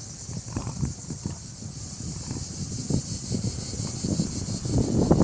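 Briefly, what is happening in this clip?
A steady high-pitched insect chorus.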